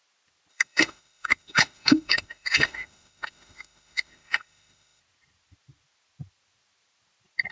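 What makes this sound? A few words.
clicks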